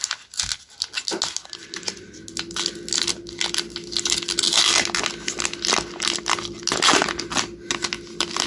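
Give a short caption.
Plastic wrapper of a 2021 Bowman trading-card pack being crinkled and torn open by hand.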